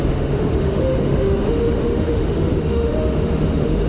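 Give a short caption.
Sport motorcycle ridden at road speed, heard from a helmet-mounted camera: steady wind rush over the camera with the engine running underneath.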